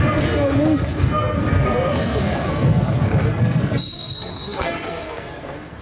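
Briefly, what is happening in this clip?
Indoor basketball game sounds in a large echoing gym: a ball being dribbled on the hardwood floor, sneakers squeaking, and spectators talking and calling out.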